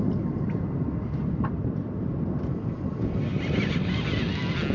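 Steady low wind rumble on the microphone aboard a small boat. About two-thirds of the way through, a higher hiss rises for a second and a half and cuts off suddenly.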